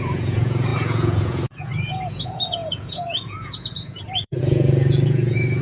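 Birds chirping and calling in a rural outdoor setting, heard in short clips that cut in and out abruptly. A steady low hum underlies the first and last clips, and the middle one is full of quick chirps with a few repeated lower calls.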